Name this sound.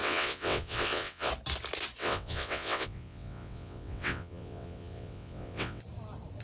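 clay slime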